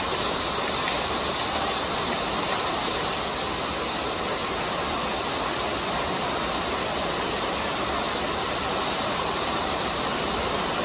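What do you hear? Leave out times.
Steady cicada chorus: an even, high-pitched hiss that holds without a break.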